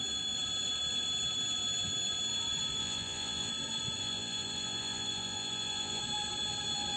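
ES2G Lastochka electric train pulling into the platform: a whine of several steady tones that slowly falls in pitch as the train slows, over continuous rumbling rail noise.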